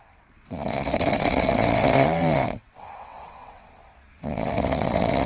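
A sleeping kitten snoring: two loud snores, one starting about half a second in and one near the end, with quieter breathing between them. The first snore carries a short whistle that rises and falls in pitch.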